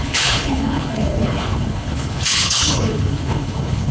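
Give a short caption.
Handling noise: a string of short, sharp clicks and rustles, about a dozen scattered through, over a steady low hum.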